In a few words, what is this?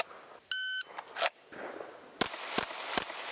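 pistol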